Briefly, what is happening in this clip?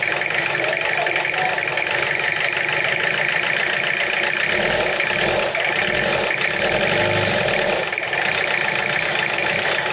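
Peugeot P4's four-cylinder diesel engine running steadily on its first start after about ten years unused, not running particularly well.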